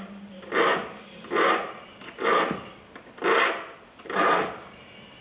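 Hand file rasping across the teeth of a Japanese saw during sharpening (metate): seven short strokes at about one a second, with a slightly longer pause before the last.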